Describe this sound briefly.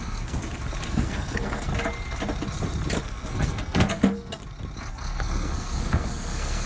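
SHACMAN F2000 dump truck's diesel engine running steadily as its tipper bed is raised and rock and dirt slide out. Stones knock and tumble onto the pile throughout.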